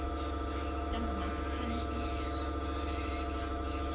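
Steady low electrical hum made of several constant tones, with faint, distant voices underneath.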